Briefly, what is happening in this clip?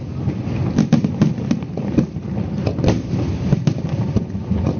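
Fireworks display in a dense barrage: many sharp cracks and bangs in quick succession over a continuous low rumble of shells bursting.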